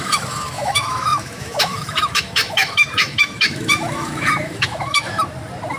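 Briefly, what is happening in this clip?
Fowl calling: short rising-and-falling calls repeat.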